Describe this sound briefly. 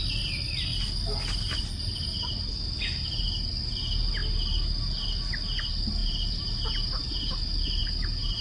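Insects calling.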